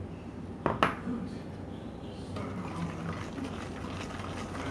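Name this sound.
whisk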